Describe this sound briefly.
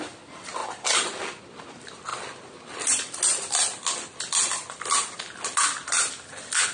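Crisp fuchka (pani puri) shells crunching and cracking as they are broken open and eaten.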